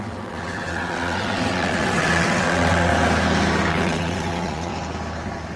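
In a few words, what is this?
vehicle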